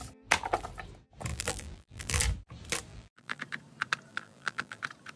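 Meat cleaver chopping garlic cloves on a plastic cutting board: a quick, even run of sharp knocks through the second half, about six a second. Before that come a few scattered knocks and rustles as the cloves are handled.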